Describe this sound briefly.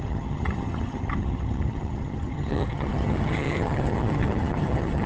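Battered smelts sizzling steadily in pork fat in a cast iron pan over a gas camp stove.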